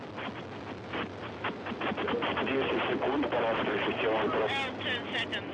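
Soyuz rocket engines just after liftoff, a dense crackling roar heard through a radio-bandwidth broadcast feed. Radio voice calls are mixed in, and a voice comes through clearly near the end.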